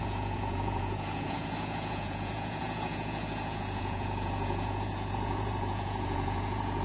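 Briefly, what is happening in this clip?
Diesel engine of a JCB 3DX backhoe loader running steadily as its backhoe digs and loads soil into a tractor trolley.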